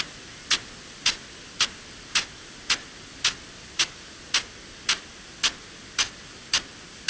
Green Ln, Malton, UK - field irrigation system ...
field irrigation system ... parabolic ... Bauer SR 140 ultra sprinkler to Bauer Rainstart E irrigation unit ... standing next to the sprinkler unit ...